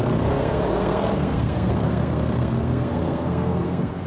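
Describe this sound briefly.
Road traffic passing on a multi-lane road: cars and jeepneys driving by.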